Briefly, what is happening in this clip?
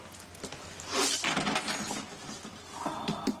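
Handling sounds of small hard objects: keys clinking and things knocked and set down on a table.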